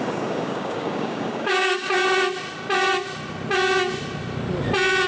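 Horn of a track-inspection train sounded in five short toots, beginning about one and a half seconds in, over steady running noise.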